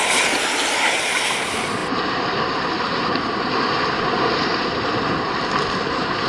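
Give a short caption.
Steady rush of water and wind on open water.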